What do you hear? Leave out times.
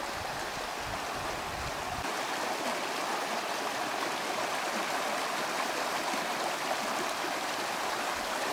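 Shallow stream running over rocks: a steady rushing of water.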